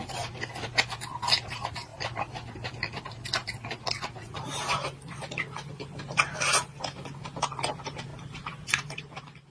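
Mouth sounds of eating ice-cream bars: wet sucking and biting on the frozen bars, with many small sharp clicks, over a steady low hum.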